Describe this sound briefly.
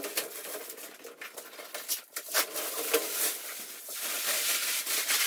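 Clear plastic stretch wrap being peeled and pulled off a large machine cabinet.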